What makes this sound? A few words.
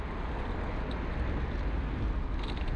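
wind noise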